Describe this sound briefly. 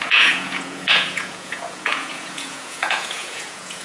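Close-up eating sounds: a wooden spoon scraping and knocking in a bowl of rice and fruit salad, and chewing, as a run of sharp short clicks.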